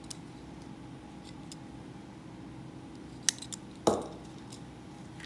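Nylon webbing being handled on a tabletop: faint rustles and small clicks, then a sharp click and a louder knock a little past midway, over a steady low hum.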